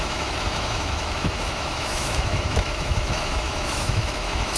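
Masking tape being pressed and smoothed by hand along a car door trim panel: a few brief soft rustles, the loudest near the end, over a faint steady low rumble.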